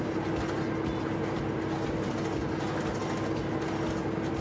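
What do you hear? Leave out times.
Inside a moving diesel route bus: steady engine and road noise with a constant whine running over it.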